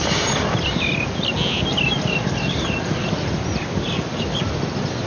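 A brief whirr of small wings just after the start, then a run of short, high chirps from nestlings begging in the nest, over a steady low rumble of background noise.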